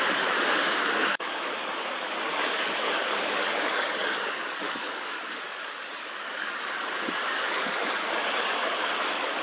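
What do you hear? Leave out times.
Sea waves washing onto a stony shore.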